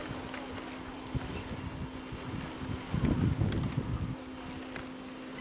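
Wind buffeting the microphone outdoors, with a stronger gust of low rumble a little past the middle. A steady low hum runs underneath.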